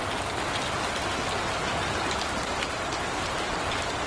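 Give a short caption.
Steady rain falling.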